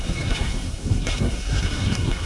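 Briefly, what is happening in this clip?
Wind rushing over the camera microphone and the rumble of a 29er mountain bike rolling fast over a snowy, bumpy trail, with a few knocks from bumps.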